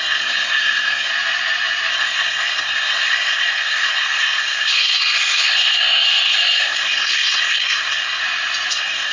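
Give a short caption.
Model-railway sound decoder playing a Class 28's Crossley two-stroke diesel engine.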